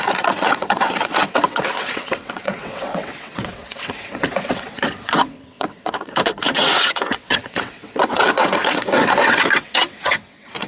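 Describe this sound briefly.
Hands working in a truck's footwell: irregular clicking, rattling and scraping as plastic trim panels around the pedals are handled and pulled away.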